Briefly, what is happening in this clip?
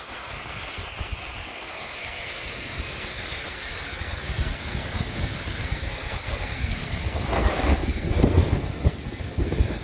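Wind buffeting the microphone over a steady rushing hiss.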